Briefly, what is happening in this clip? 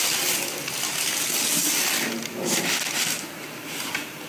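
A few light knocks as a cardboard shoebox is handled.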